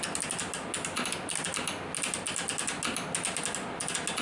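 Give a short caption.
Continuous typing on a 60% mechanical keyboard with Kailh Box Jade clicky switches on a brass plate in an acrylic case, with PBT keycaps.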